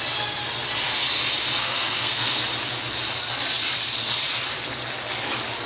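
Chicken pastel stew simmering in a pot, a steady bubbling sizzle that swells a little about halfway through.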